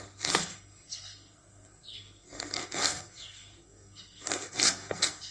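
Kitchen knife slicing ivy gourds lengthwise into thin strips on a wooden cutting board: a string of short, crisp cuts with the blade tapping the board, coming in uneven clusters.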